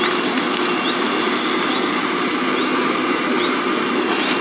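Steady drone of fire engines running their pumps to feed the hoses, under a constant rushing noise, with a few sharp pops from the burning static caravan and some short high chirps.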